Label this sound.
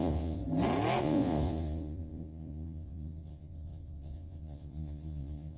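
car engine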